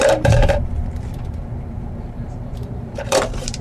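Small hard clacks as two plastic dice are picked up and handled: a couple of sharp clicks near the start, the loudest about half a second in, then quiet until one more click a little after three seconds.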